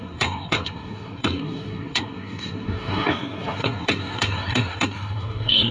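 Hammer striking a truck starter motor's metal body to knock its parts into seat during reassembly: about a dozen sharp metallic knocks at uneven intervals, some ringing briefly.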